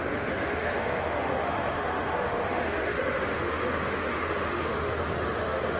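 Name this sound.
thresher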